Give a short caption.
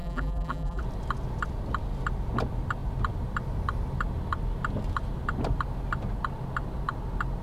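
A car's turn indicator ticking at an even pace, heard from inside the cabin over the low hum of the engine idling with the car stationary.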